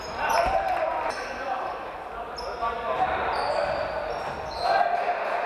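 Basketball game sounds on a wooden gym floor: sneakers squeaking in short high chirps and a ball bouncing, echoing in a large sports hall.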